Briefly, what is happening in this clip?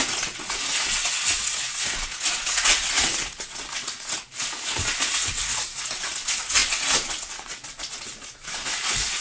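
Foil trading-card pack wrappers crinkling as they are torn open and handled, with occasional soft knocks.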